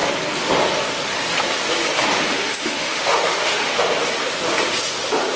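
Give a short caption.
Steady, loud hiss of a squid-processing floor, with scattered knocks and scrapes as squid are handled in plastic bins and on tables.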